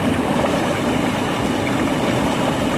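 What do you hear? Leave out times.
Water rushing steadily down a narrow concrete channel and through a fine mesh fishing net set across it.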